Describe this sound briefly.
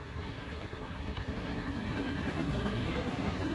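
WAP7 electric locomotive sounding its horn in several long blasts as it approaches at speed.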